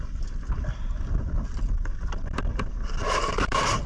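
Wind buffeting the microphone in a steady low rumble, with a few sharp clicks about two and a half seconds in. Near the end there is a loud rustling scrape as something rubs over the camera.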